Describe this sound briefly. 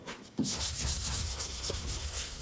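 Sandpaper held under a flat hand dry-sanding cured 2K primer filler on a car body panel.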